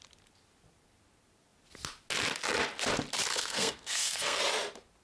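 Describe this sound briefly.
Unboxing a plastic model kit: packaging is torn and crinkled in two long noisy stretches.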